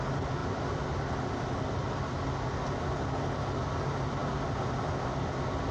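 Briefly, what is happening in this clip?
Steady road and engine noise inside a moving vehicle's cab: a constant low drone with an even hiss above it.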